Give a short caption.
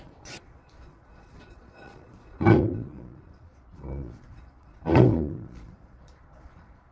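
Workshop tool noises: a run of sharp clicks and two heavy knocks, more clicks.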